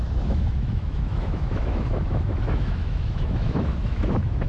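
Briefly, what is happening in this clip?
Steady wind buffeting the microphone in a loud low rumble, with choppy water lapping and splashing against a kayak hull.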